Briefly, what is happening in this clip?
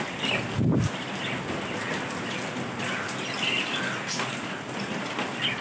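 A flock of budgerigars chirping and chattering in short scattered bursts, over a steady hiss.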